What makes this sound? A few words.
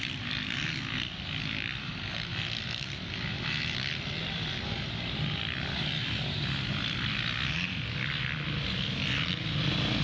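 dirt bike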